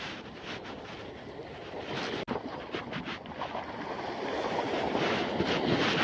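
Wind buffeting the phone's microphone over small sea waves washing against a rocky shore, growing louder in the second half, with a brief drop-out about two and a half seconds in.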